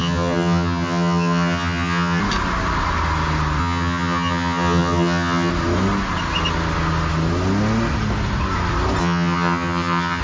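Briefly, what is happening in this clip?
BMW E36 drift car's engine revving up and down over and over as it is driven hard.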